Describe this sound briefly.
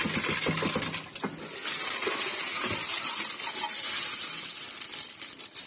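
Water and a bowlful of siput sedut snails poured into a stainless-steel colander: the shells clatter and clink against the metal mesh while the water rushes through.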